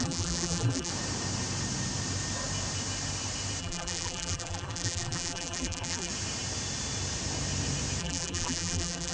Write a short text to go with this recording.
Cicadas cry, In the stream, Near Parking, Zoom H2n MS+XY